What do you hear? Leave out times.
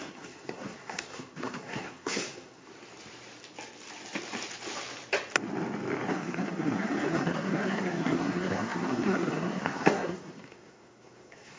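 Plastic salad spinner being spun by hand.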